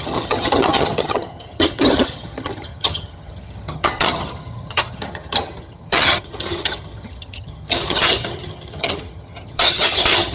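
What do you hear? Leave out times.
Aluminium camp-table frame and wooden panels being assembled by hand: irregular clicks, clacks and knocks of metal and wood parts being set and fitted.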